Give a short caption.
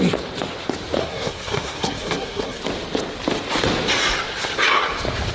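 Heavy strongman sandbags and barrels thudding down onto the floor again and again during a timed loading run, between quick heavy footsteps.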